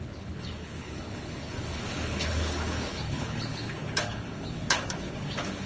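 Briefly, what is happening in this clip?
Clanks and knocks of a large steel cooking pot being handled and set down on a cart-mounted stove.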